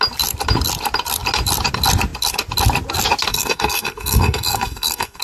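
Ratchet wrench with a 5/8-inch socket clicking in quick, uneven runs as it tightens lock nuts onto carriage bolts on a steel furrower.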